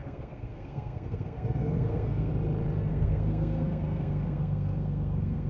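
A small sailboat's motor running with a steady low hum, growing louder about one and a half seconds in and then holding steady.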